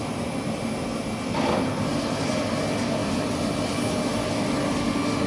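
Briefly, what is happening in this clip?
Wiesheu bakery oven running its automatic cleaning program: water spraying and splashing inside the baking chamber against the glass door, over a steady machine hum.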